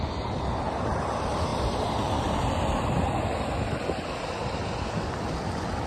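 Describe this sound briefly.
Riese & Müller Load 75 cargo bike being ridden over a snowy path: steady wind buffeting on the microphone and tyre rolling noise, with traffic noise from the road alongside.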